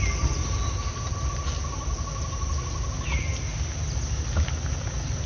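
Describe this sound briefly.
Steady high-pitched insect drone, like a cicada or cricket chorus, over a low rumble.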